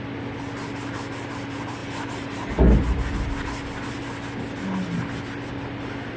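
Flat brush rubbing poster paint across paper in repeated short strokes, over a low steady hum. A single dull thump about two and a half seconds in.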